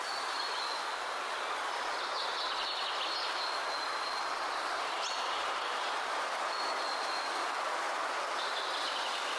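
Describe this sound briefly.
Steady rushing wind that swells a little mid-way, with birds singing over it.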